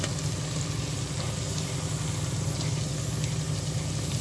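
Chopped onion, tomato and green chillies sizzling in hot oil in a clay pot, with a few faint crackles, over a steady low hum.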